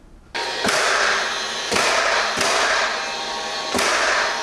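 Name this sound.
wood knocking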